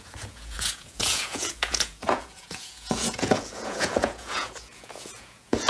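Cardboard album boxes and their paper contents being handled: rustling and rubbing with a number of light knocks as a box is closed and set down on a table.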